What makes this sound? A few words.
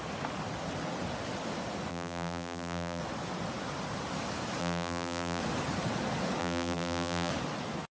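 ocean waves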